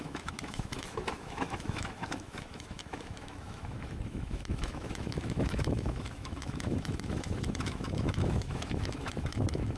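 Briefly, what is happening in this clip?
Mountain bike rolling down a rocky trail: tyres crunching over stone and loose gravel, with many irregular clicks and rattles from the bike, over a low rumble of wind on the microphone.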